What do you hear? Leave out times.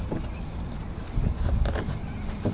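Scattered knocks and scrapes over a low rumble, from a person shifting about and handling gear in a fishing kayak.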